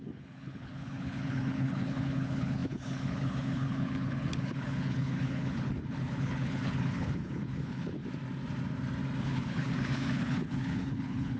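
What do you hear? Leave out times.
New Holland TX32 combine harvester running steadily while harvesting, its engine note even and continuous.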